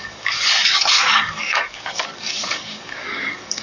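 Paper rustling as a page of a picture book is turned by hand, with a sharp tap a little before the middle and lighter rustles after it.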